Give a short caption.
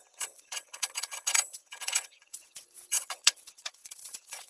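Rapid, irregular light metallic clicks and knocks from a lathe chuck being loosened and a welded steel bearing-housing block being handled and lifted out of it.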